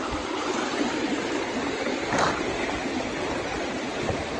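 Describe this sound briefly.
Shallow rocky creek trickling and gurgling steadily over stones, with a few short sharp clicks scattered through.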